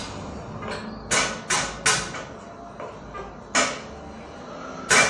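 Small metal bicycle parts being handled and fitted on a bare bicycle frame: a series of irregular sharp clicks and knocks, some with a short metallic ring. The loudest comes near the end.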